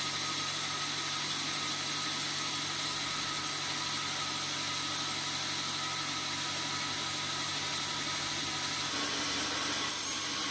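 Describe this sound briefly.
Band sawmill running steadily without cutting, a steady machine hum under a high hiss.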